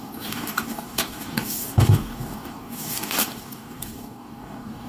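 Plastic coin tube full of silver rounds handled in gloved hands: a few scattered light clicks and taps, the strongest about two seconds in.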